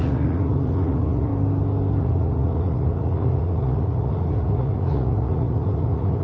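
Steady low machine hum with a faint even hiss.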